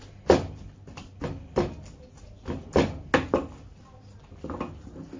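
Wooden spoon pounding boiled potatoes and green peas in a stainless steel pot, mashing them into mukimo: a string of irregular knocks, a couple to each second, thinning out after about four seconds.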